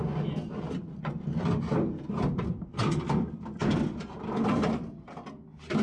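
Irregular clanks and scrapes of rusted body sheet metal on a 1936 Ford coupe being pried and worked loose where brass brazing holds it.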